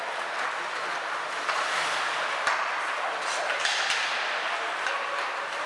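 Ice hockey in play: skate blades scraping on the ice, with several sharp clacks of sticks hitting the puck, most of them in the middle, over players' shouts.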